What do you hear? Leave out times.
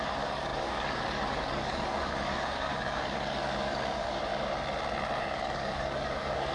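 Helicopter's turbine and rotor running steadily and loudly.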